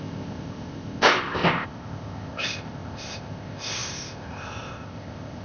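Steady hum of gym fans and air handling, with two short metallic clatters from the loaded, banded barbell and its plates about a second in, followed by a few fainter short hissing sounds.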